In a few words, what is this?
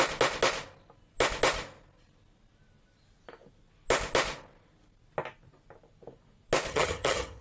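hammer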